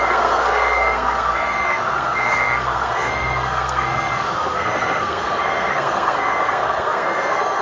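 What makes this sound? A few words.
RC truck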